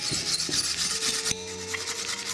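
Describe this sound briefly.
Vigorous hand rubbing of a freshly tempered forged steel axe head lying on the anvil face.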